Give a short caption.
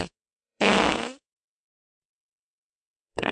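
Three fart sounds.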